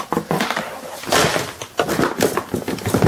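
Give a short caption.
Rummaging in a cardboard box of household goods: irregular knocks, clatter and rustling as plastic appliances and tubing are moved and set down.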